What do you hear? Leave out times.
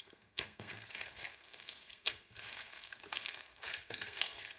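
Hands squeezing and kneading clear slime loaded with beads, sequins and foam balls, making sticky crackling and clicking in irregular bursts.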